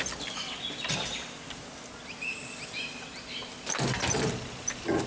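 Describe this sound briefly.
Knocks and clatter of an old wooden stepladder being set up in a pickup truck's bed.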